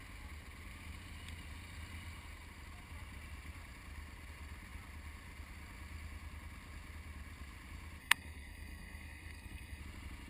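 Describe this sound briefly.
Motorcycle engine idling with a steady low rumble.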